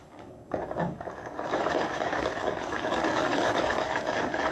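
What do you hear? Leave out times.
Boar-bristle shaving brush whipping shaving soap into lather in a bowl.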